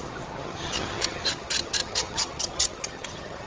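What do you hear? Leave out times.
A kitchen knife clicking and tapping against a plastic cutting board as a salmon side is trimmed.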